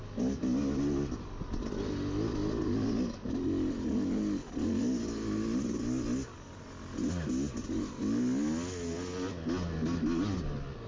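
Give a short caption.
Dirt bike engine revving hard on a trail ride.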